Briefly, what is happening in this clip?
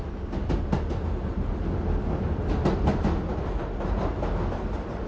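New York City subway train running.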